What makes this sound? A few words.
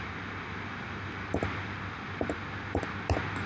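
computer mouse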